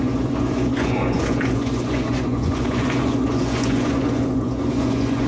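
Gloved hands mixing ground meat with breadcrumbs for a meatloaf: soft, wet squishing, over a steady low hum.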